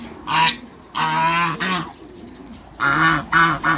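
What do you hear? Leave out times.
Domestic geese honking.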